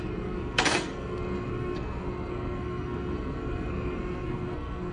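Steady machine hum from the desktop mill, with a sharp click right at the start and a brief metallic clatter about a second in as the tooling and part are handled inside the mill.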